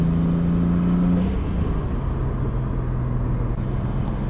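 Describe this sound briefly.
Nissan R32 Skyline GTS-T's turbocharged RB20DET inline-six pulling through the gears, its pitch climbing and dropping at each of about five shifts. The new intake can be heard sucking air under load, and the blow-off valve lets go briefly each time the throttle is lifted.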